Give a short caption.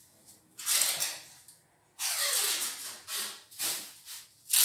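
Broom sweeping a parquet floor.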